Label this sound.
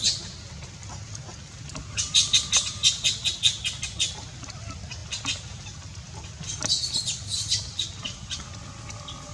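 bird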